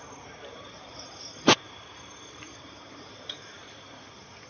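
Steady chorus of night insects, crickets among them, with one sharp, loud knock about one and a half seconds in and a fainter click a couple of seconds later.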